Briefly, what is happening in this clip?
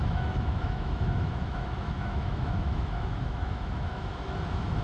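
Diesel freight locomotive running with a heavy low rumble and a steady whine.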